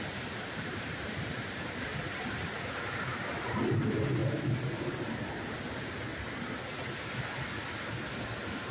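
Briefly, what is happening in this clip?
Torrential rain falling steadily, a dense even hiss.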